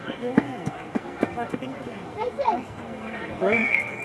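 Scattered sideline voices and chatter, then near the end one short, steady blast of the referee's whistle.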